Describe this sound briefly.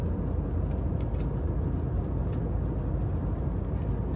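Steady low cabin noise of a jet airliner in flight, even throughout, with faint voices in the cabin and a few small clicks.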